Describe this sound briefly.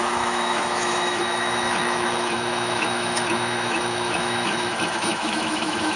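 MiXG1 3D printer running a fast print.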